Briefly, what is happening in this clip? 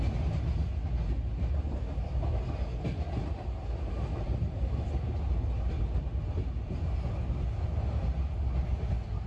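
Express passenger train running at speed, heard from inside the coach by an open window: a steady, loud rumble of wheels on the rails.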